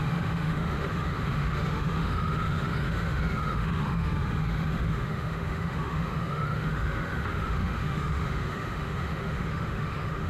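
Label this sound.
siren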